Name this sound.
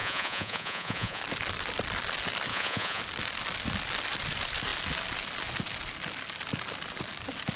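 rain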